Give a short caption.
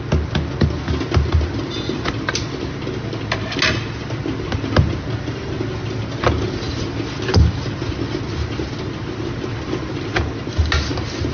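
Paratha dough being rolled out with a rolling pin and pressed by hand on a cloth-covered counter: soft rubbing and low thumps, with several sharp knocks.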